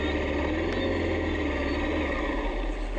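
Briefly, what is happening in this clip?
Honda CB500X's parallel-twin engine running as the bike is ridden slowly away.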